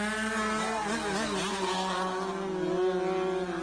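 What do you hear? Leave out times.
Small 135cc racing motorcycle engines running hard as two bikes go round the circuit, their notes steady and rising and falling slightly as they lap.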